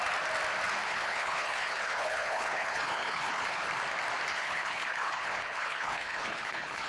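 Sustained applause from many people clapping in a legislative chamber, steady in level throughout.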